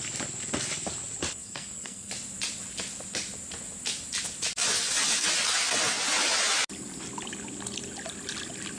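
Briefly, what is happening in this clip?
Running footsteps slapping through mud and shallow puddles.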